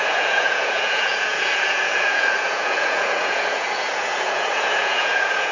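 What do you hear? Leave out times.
Container freight train's loaded flat wagons rolling past at speed: a steady rush of steel wheels on rail, with a faint high ringing tone held through it.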